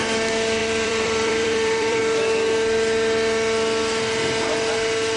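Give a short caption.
Hydraulic cardboard baler's power unit running: the electric motor and hydraulic pump give a steady, even-pitched hum.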